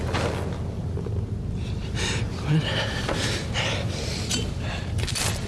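A man's shaky breathing and short gasps over faint room tone, with a few small clicks.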